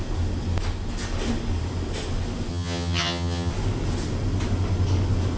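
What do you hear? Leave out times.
1993 Tepper diagonal traction glass elevator cab running along its incline: a steady low hum of the drive and car.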